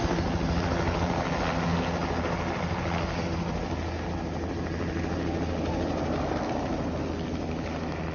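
Light helicopter with a two-bladed main rotor running at flight power as it lifts from a low hover, turns and flies away; the steady rotor beat and engine noise gradually fade with distance.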